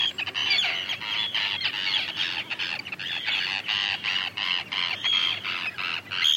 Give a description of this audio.
Local Birds, Summer, Morning time